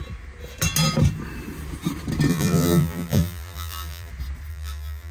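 Stainless steel cook pot and windshield of a Pathfinder M40 cook kit being handled, clinking and knocking against each other: a quick cluster of clinks about a second in, then single metallic knocks a couple of times later.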